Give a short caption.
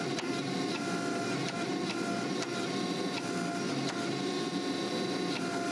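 12-ton hydraulic forging press running, its pump giving a steady whine over a rushing noise while the fullering dies squeeze the hot steel, with scattered small knocks.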